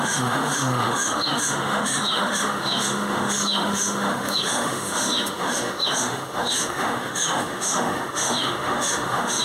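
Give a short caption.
Red-crested cardinal fledgling's begging calls.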